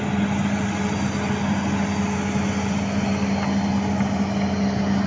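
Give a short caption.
Engine running steadily at one constant speed, a continuous low drone with no revving.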